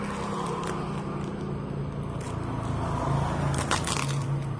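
Cardboard packaging bound in clear plastic tape being unwrapped by hand: crinkling and tearing, with a sharper burst of rustling about four seconds in, over a steady low hum.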